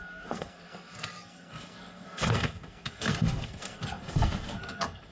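Heavy equipment's diesel engine running with a backup alarm beeping at about one beep a second. From about two and a half seconds in, several loud thumps and clatters are the loudest sounds.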